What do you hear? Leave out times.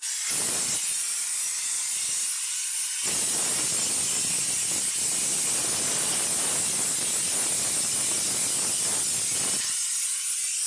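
Compressed air hissing from a hose nozzle as it blows dust out of a Caterpillar generator's air filter element.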